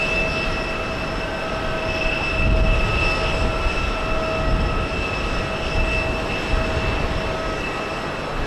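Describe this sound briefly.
Boeing 737-800's CFM56 jet engines running through landing and rollout: a steady rush with a high whine.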